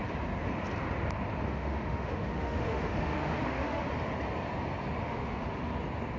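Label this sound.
road traffic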